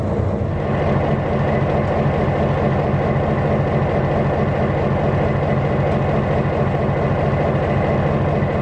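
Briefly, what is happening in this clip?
Diesel switcher locomotive engine idling steadily with an even low pulse.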